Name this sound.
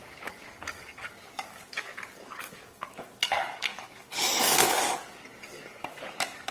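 noodle slurping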